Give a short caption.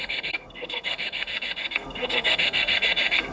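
Spirit box sweeping through radio stations: a continuous choppy, rasping static.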